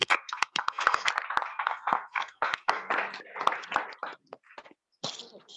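Applause from a small group of people: dense hand clapping for about five seconds, then thinning to a few scattered claps.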